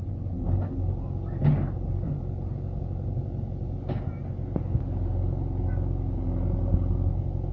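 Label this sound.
backhoe engine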